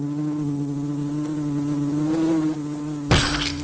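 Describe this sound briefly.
A fly's buzzing drones on continuously, its pitch wavering slightly.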